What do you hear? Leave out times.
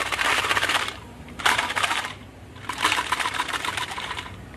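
Marbles rolling and clattering along a wooden marble-run track in several short rattling runs, with a couple of single sharp clicks between them.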